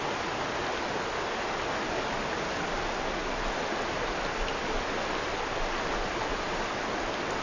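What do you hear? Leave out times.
Shallow mountain stream rushing over rocks and riffles in a steady, even hiss of flowing water.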